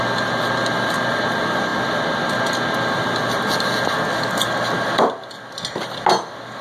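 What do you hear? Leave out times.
A large kitchen knife cutting a peeled raw butternut squash in half.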